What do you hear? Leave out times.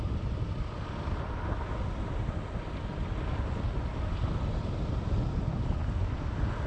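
Wind buffeting the microphone of a camera moving along a dirt trail: a steady low rumble, with a few brief hissy swells.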